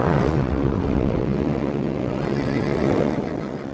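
Horses whinnying over a dense rumbling noise, fading toward the end.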